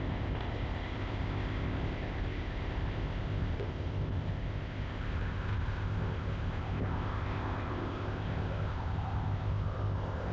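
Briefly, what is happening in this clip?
Steady wind rumble on the microphone and road noise from riding a motorbike through town traffic, with cars moving alongside.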